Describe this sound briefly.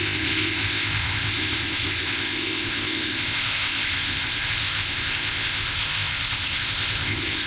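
Steaks frying in a pan on a wood stove, a steady sizzle.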